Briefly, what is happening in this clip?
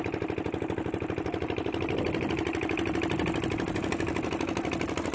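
A riverboat's engine running steadily under way, a constant drone with no change in speed.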